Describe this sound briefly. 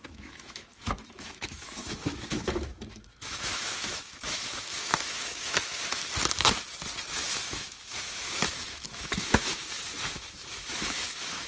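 Foil insulation liner of a shipping box crinkling and crumpling as it is handled and pulled open by hand.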